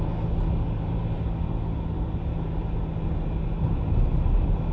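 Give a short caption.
Car engine and tyre noise heard from inside the cabin while driving, a steady low rumble that swells briefly a couple of times as the car picks up speed.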